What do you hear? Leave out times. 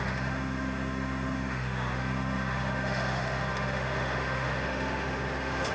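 Yanmar tractor's diesel engine running steadily while pulling a rotary tiller through the soil.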